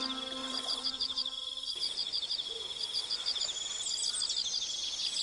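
Insects trilling steadily in the forest, a high pulsing drone, with birds chirping near the end. A sustained plucked-string chord rings on underneath and cuts off about one and a half seconds in.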